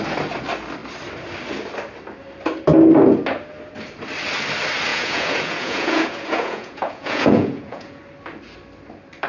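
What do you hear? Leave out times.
Handling noise of unpacking a floorstanding speaker: polystyrene foam packing and a plastic bag scraping and rustling as they are pulled off.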